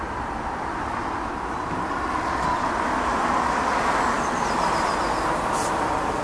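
Steady, distant jet roar of an airliner at cruise altitude, swelling a little around the middle and easing off again.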